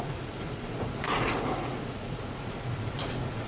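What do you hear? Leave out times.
Small metal parts of a watchmaker's lathe headstock being handled and fitted by hand.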